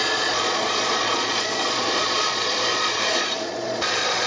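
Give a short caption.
Steel compass point scratching a circle into film-faced plywood in short scrapes.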